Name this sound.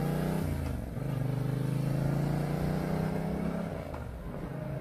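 motorcycle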